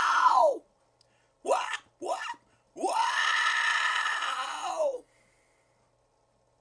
Sound effects > Animals
A harpy crying. Human imitation.
scream, harpy, mystery, Blue-brand, horror, cry, woman, Blue-Snowball